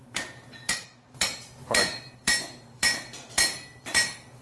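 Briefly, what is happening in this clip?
Hand hammer striking a steel drift set in a punched hole in red-hot steel on an anvil, driving it through to open the hole wider. A few light taps first.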